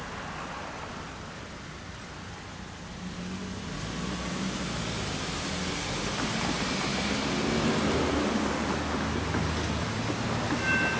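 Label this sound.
crossing bell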